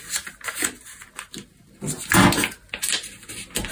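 Lined notebook paper being folded in half and creased flat by hand: a few short rustles and scrapes of paper against the tabletop, the loudest about two and a half seconds in.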